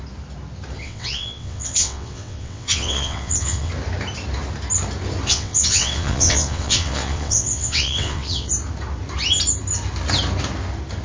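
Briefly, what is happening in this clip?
Black-headed siskins calling.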